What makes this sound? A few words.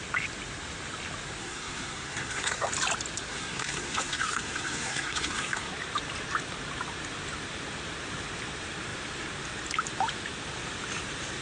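water splashing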